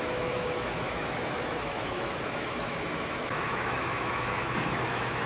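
Pet grooming force dryer blowing a steady rush of air through the dog's long coat; its tone shifts slightly about three and a half seconds in.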